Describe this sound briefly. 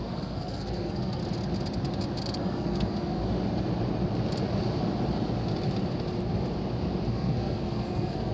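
Steady engine and road noise heard inside a 4x4's cabin as it drives down a paved road.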